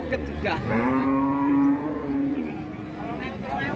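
A cow mooing once, a single long call of about two seconds that starts about a second in.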